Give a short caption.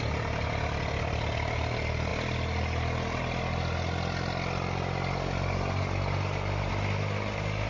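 Tractor engine running.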